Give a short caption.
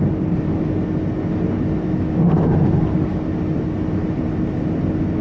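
Steady rumble and low hum inside a regional passenger train carriage, with a few knocks standing out.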